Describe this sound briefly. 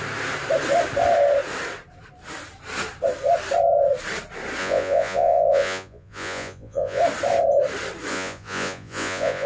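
Unhusked rice grain rustling on woven bamboo winnowing trays, a steady hiss as the grain is tossed and shaken.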